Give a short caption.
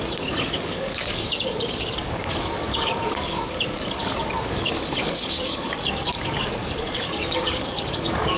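Flock of European goldfinches, with some greenfinches, calling while feeding: many short, high calls overlapping throughout, and a few sharp clicks.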